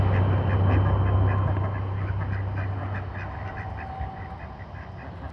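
A flock of white domestic ducks quacking in quick, short, overlapping calls, a few a second, as they crowd in for food. The calls grow fainter near the end, with a low steady hum underneath.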